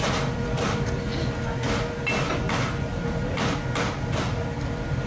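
A run of about eight short knocks and clatters, the loudest a little over two seconds in, over a steady room hum.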